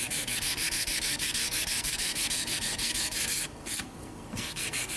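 Fine P1000 3M flexible abrasive sheet rubbed back and forth by hand over the urethane finish of a guitar's peg head, a quick run of hissy sanding strokes, about four to five a second. It stops after about three and a half seconds, with one more stroke and then a fainter short run near the end.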